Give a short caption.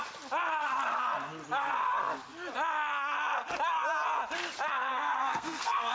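Screaming.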